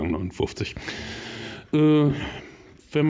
schlagsdorf - im grenzhuus
Produktion: Deutschlandradio Kultur/Norddeutscher Rundfunk 2009
Schaalsee Biosphere Reserve, Schlagsdorf, Germany, 8 August 2009